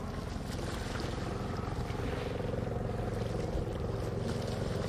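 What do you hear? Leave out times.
Boat engine running steadily on the water, a low hum with a few slowly drifting tones, with wind on the microphone.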